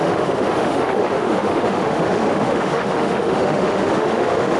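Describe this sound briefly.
Steady rush of wind over the microphone of a road bicycle coasting fast down a mountain road, mixed with the hum of the tyres on asphalt.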